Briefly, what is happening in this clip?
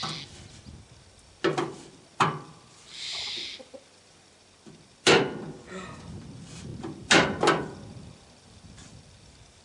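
Irregular clicks and knocks of a billet aluminum turn signal bezel being pushed and worked against the front parking light housing of a 1959 GMC 100 pickup.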